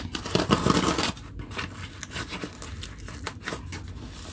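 Packing tape on a cardboard box being slit and torn open, with a dense ripping burst over the first second or so, then scattered short scratches and clicks as the tool scores along the tape.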